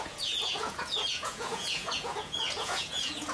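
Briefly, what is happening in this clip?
Chickens clucking with many short, repeated calls, mixed with scattered sharp clicks and knocks.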